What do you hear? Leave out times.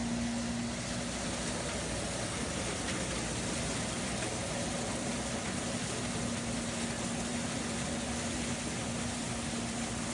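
Tractor-drawn Demireller pick-up lentil thresher (patoz) running while it gathers and threshes windrowed lentils: a steady, loud mix of engine hum and machine noise.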